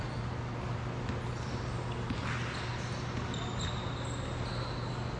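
Pickup basketball on a hardwood gym court: sneakers squeaking in short high chirps several times and the ball bouncing, over a steady low hum.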